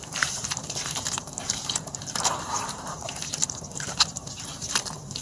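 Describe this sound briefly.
Hands squeezing and kneading wet red sand slurry in a plastic tub: irregular squelching and sloshing of water with gritty crackles and small clicks.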